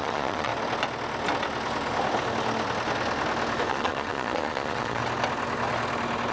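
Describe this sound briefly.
L&T-Case backhoe loader's diesel engine running steadily while the backhoe arm digs.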